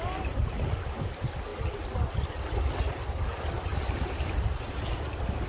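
River rapids rushing and splashing around an open river boat, under a deep, steady rumble.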